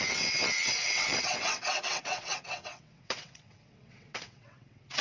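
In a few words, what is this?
billhook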